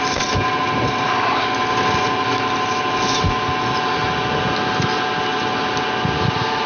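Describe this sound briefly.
Monarch Model K metal lathe running steadily with a steel arbor spinning in the chuck, a constant mechanical hum with a few held tones.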